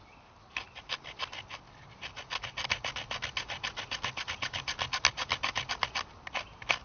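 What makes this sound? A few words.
knife scraping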